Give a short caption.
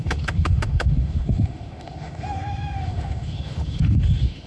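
Otters splashing and thrashing in shallow lake water: bursts of sharp splashes.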